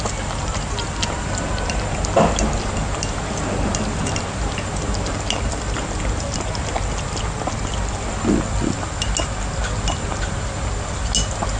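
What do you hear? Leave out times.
Kittens lapping milk from a saucer.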